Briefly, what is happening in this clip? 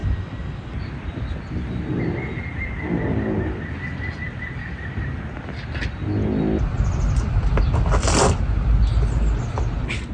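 Knife working over a raw bull leg on a wooden board, trimming off membrane and fat: faint clicks and scrapes.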